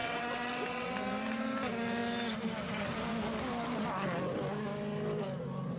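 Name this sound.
rally car engine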